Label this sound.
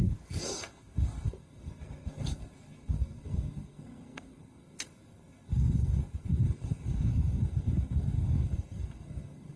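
microphone noise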